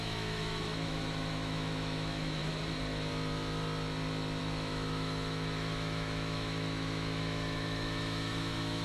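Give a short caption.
Chevrolet V8 stock-car engine at racing speed, heard from inside the cockpit.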